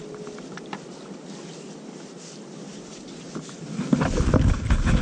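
Small boat afloat on choppy water, with water sloshing against the hull and a few light knocks. From about four seconds in, wind buffets the microphone with a loud low rumble.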